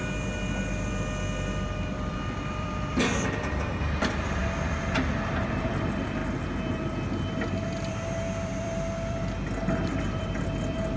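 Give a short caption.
Raymond swing-reach truck travelling along an aisle.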